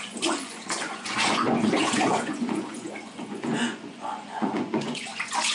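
Bathwater splashing and sloshing in a baby bathtub as a hand scoops and pours water, in irregular splashes that die down in the middle and pick up again near the end.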